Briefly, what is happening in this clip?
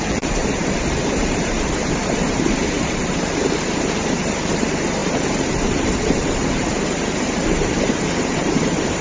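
Swollen, muddy stream rushing over rock ledges: a steady, loud water rush.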